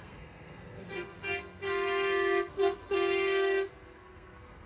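Semi truck's air horn sounding a single steady tone in a run of blasts: two short toots, a long blast, a short one and a final long one.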